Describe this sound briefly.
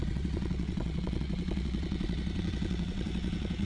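Ducati Monster 797's air-cooled L-twin idling steadily through an HP Corse GP07 slip-on exhaust with twisted link pipe, a deep, rapid pulsing note.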